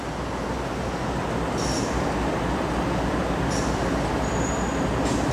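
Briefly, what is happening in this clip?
Diesel locomotives of a slow-moving CSX freight train running, a steady noise that grows gradually louder as the train approaches.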